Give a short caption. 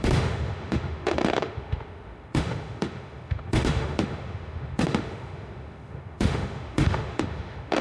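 Aerial fireworks shells bursting in a steady series of sharp bangs, each trailing off briefly.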